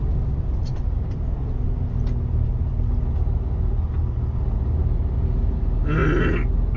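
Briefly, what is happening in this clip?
Truck's diesel engine and road noise heard from inside the cab while driving, a steady low drone.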